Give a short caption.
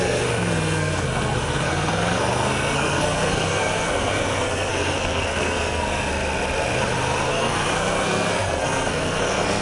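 Yamaha YZF-R1M's inline-four engine idling.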